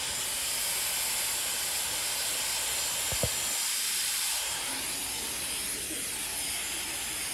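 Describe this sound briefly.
Dyson Supersonic hair dryer blowing through a flat concentrator nozzle, a steady rush of air that swells and eases in places as the hair is dried over a round brush.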